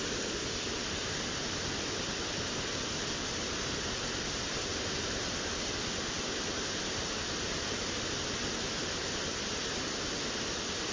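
Small waterfall pouring into a rocky stream pool: a steady rush of water, broken by a split-second gap just after the start.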